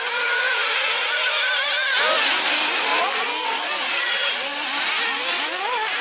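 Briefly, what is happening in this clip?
Several 1/8-scale off-road nitro RC buggies racing at once, their small two-stroke glow engines whining at high revs. The pitches keep rising and falling as the cars accelerate and brake around the track.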